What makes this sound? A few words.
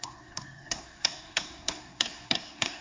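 metal tapping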